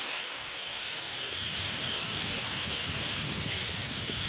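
Small waves washing onto a shallow sandy beach, with wind rumbling on the microphone that grows stronger after about a second and a half.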